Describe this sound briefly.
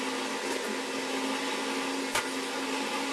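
A steady hum with several level tones.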